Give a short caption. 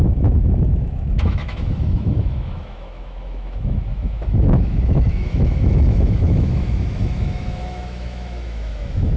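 Car engine running as the vehicle creeps forward in slow traffic, under a heavy, uneven low rumble of wind on the microphone.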